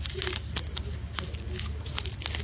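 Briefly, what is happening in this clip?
Paper sugar packets being handled, torn open and crinkled over a coffee cup.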